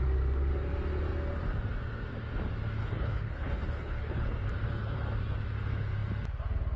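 Honda Hunter Cub's small single-cylinder engine running while the motorcycle rides along, its pitch rising about half a second in as it accelerates.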